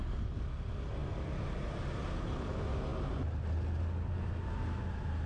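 A two-wheeler's engine running while riding along, with a steady heavy rumble of wind on the microphone.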